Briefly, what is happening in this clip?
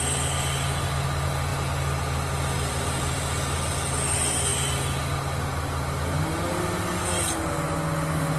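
Mobile crane's diesel engine running steadily under a hoisting load.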